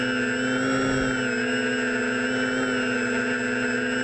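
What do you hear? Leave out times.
Six brushless motors and propellers of a DJI F550 Flamewheel hexacopter, heard from the onboard GoPro, buzzing steadily in flight with a pitch that wavers slightly as the motors adjust.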